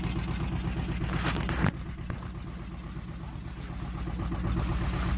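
Fishing boat's engine running with a steady, rapid beat. A sharp knock about one and a half seconds in, after which the engine is a little quieter, then gradually louder again.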